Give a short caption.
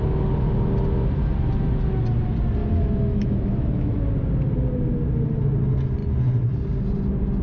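A tuned 2013 Audi TT RS's turbocharged 2.5-litre five-cylinder engine, heard from inside the cabin. The engine note falls as the car brakes hard from high speed for a corner.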